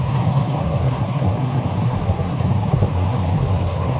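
Thick chicken stew boiling hard in a wood-fired iron pot: a steady, dense, low bubbling rumble.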